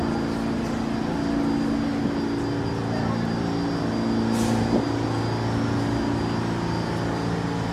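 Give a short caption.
R46 subway train standing at the platform with its doors open, its onboard equipment giving off a steady low hum made of several fixed tones.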